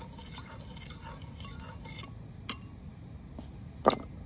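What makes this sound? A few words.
spoon stirring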